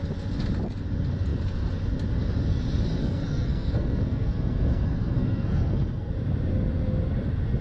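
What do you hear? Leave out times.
Cat 320 hydraulic excavator's diesel engine working under load as it digs and swings, with several bursts of laterite gravel rushing and clattering into a steel dump-truck bed as the bucket empties.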